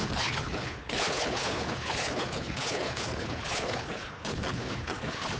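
Sustained gunfire: many rapid, overlapping shots with brief lulls about one second and four and a half seconds in.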